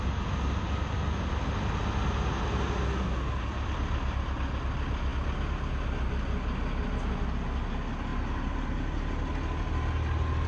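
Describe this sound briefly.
Heavy trucks' diesel engines rumbling as they drive slowly past, with horn toots.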